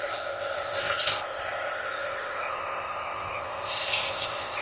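Hydraulic pump of a 1/14-scale RC CAT 330F excavator running with a steady whine as the arm and bucket work, with a short scrape of the steel bucket in hard soil about a second in and again near the end.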